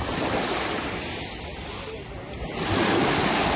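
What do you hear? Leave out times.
Small waves breaking and washing up a fine shingle beach, three swells of foamy rush.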